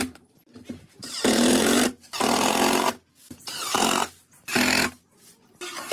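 Cordless impact driver running in about six short bursts, hammering screws through wooden slats into a pine board.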